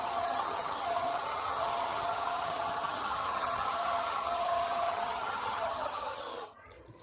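Buildskill Pro 750 W electric HVLP paint sprayer running with a steady whine and rushing air as it sprays paint onto a wall. About five and a half seconds in it is switched off: the whine falls in pitch as the motor winds down, and the sound stops about a second later.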